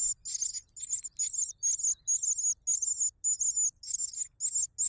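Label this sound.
nestling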